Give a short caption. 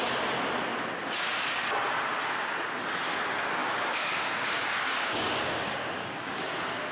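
Ice hockey play heard from rinkside: a loud, steady rush of noise from skates on the ice and the rink, with scattered knocks and thumps of sticks, puck and boards.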